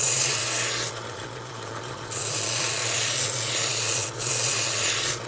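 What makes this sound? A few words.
drum sander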